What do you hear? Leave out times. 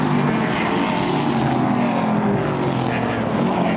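A field of pro stock (super late model) race cars running their V8 engines hard around an oval. Cars pass one after another, each engine note dropping in pitch as it goes by, over a constant roar from the rest of the pack.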